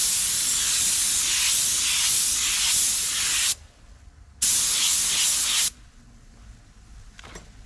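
Compressed-air paint spray gun hissing in two trigger pulls: a long spray of nearly four seconds, then after a short pause a second spray of about a second and a half, each starting and stopping abruptly.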